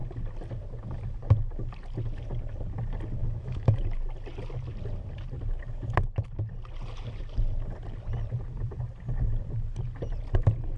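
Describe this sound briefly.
Kayak paddling.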